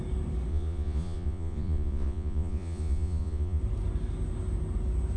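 Steady low rumble of a small inclined slope car running up its rail, heard from inside the cabin, with a faint steady hum over it.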